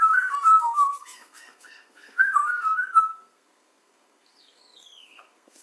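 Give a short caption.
Pet parrot whistling: two quick runs of falling whistled notes.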